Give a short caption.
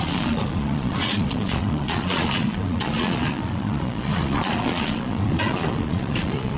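A steady low rumble of street background.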